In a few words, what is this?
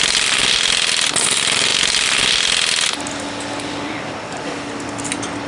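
impact wrench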